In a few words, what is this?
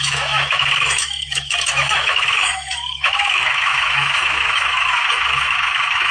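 small motor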